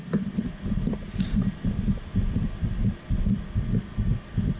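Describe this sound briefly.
Hand-turned small screwdriver taking screws out of a cover on an RC rock crawler chassis, with a low, irregular rumbling from hands and arms working right against the microphone and a scatter of small clicks.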